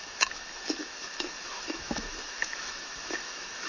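Crisp crunching as a mouthful of fresh mewa, a small local cucumber, is chewed: irregular crunches about twice a second, over the steady hiss of rain.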